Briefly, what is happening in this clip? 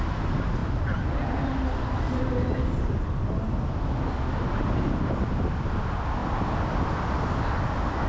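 A car driving on the road: steady tyre and engine noise with a strong low rumble, unchanging throughout.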